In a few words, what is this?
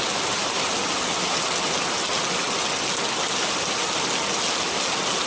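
rain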